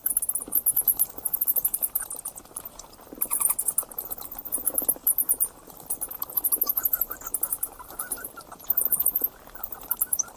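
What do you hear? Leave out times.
A roosting colony of flying foxes (fruit bats) chattering and squeaking.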